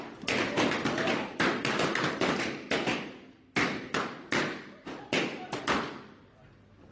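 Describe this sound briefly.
A column of party balloons being burst by a group.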